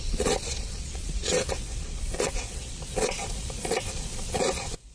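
Kitchen knife slicing a red onion on a wooden chopping board: a sharp knock of the blade on the board with each cut, about eight strokes, unevenly spaced.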